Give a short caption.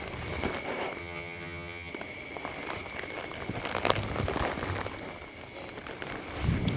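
Cutting horse's hooves thudding and scuffing in soft arena dirt as it stops, turns and moves with a calf, in irregular steps.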